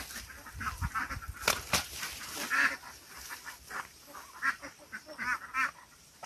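Ducks quacking in short calls, a few at a time, with a couple of sharp knocks from digging in wet mud about one and a half seconds in.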